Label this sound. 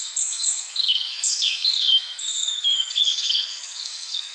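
songbird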